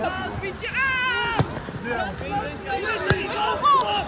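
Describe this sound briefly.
Players and spectators calling out across a soccer pitch.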